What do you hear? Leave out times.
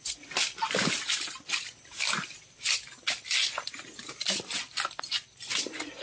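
Irregular sharp snaps, knocks and rustling as asam paya swamp palm stems are chopped with a machete and pulled apart.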